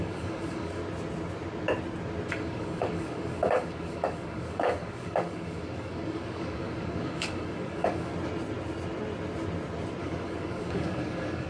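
Wooden rolling pin rolling out chapati dough on a stone rolling board, with a dozen or so irregular sharp knocks and clacks as the pin strikes the board, most of them in the first half. A steady low hum runs underneath.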